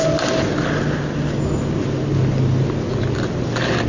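A few soft taps of a fork dabbing paint onto paper on a tabletop: one sharp tap about half a second in and a couple of faint ones near the end, over a quiet room with a faint low hum.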